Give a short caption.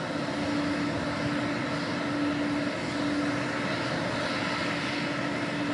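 Four-engined Airbus A340 jet taxiing toward the listener: a steady engine whine and rush with a constant low hum underneath, slowly growing louder as it nears.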